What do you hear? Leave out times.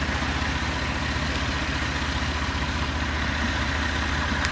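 A steady low engine rumble, like a motor vehicle idling, running through with little change, with a few faint clicks.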